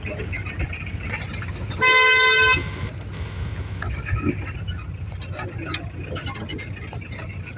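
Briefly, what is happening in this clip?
Inside a car's cabin on a dirt road.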